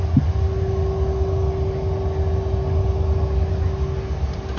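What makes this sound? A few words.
aircraft cabin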